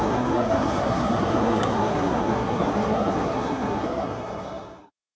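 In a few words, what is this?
train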